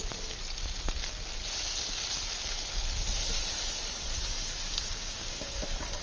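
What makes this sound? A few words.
frying food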